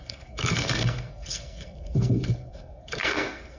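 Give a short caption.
A deck of oracle cards being shuffled and handled by hand: a few separate swishes of cards sliding against each other.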